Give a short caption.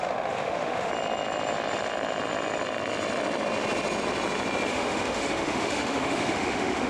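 PZL Mi-2 helicopter approaching.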